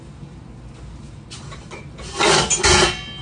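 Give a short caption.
A spoon clinking and scraping in a ceramic mixing bowl as chicken salad is stirred, in scattered strikes.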